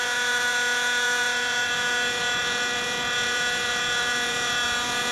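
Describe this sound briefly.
Airflow rushing over the onboard keychain camera of a Wing Wing Z-84 flying wing in flight.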